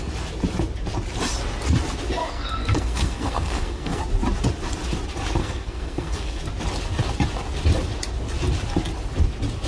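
Flower stems and a garland being handled on a cardboard-covered worktable: scattered soft knocks and rustles, the loudest knock about two seconds in, over a steady low hum.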